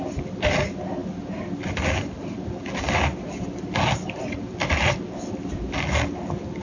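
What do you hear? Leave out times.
Stainless-steel pineapple corer being twisted down through a whole pineapple.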